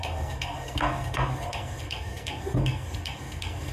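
Very sticky slime being worked off hands and fingers, with small wet ticks and three sharp sticky smacks, the loudest about a second in and another just under three seconds in.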